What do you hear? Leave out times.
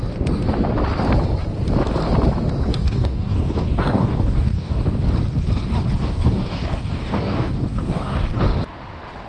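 Wind buffeting a camera microphone and tyres rumbling over a dirt trail as a downhill mountain bike rides fast through woodland, with frequent knocks and rattles from the bike.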